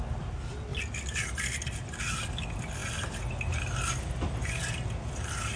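Wire battery terminal brush scrubbing the lead battery terminals clean of corrosion: a series of short rasping strokes, roughly two a second.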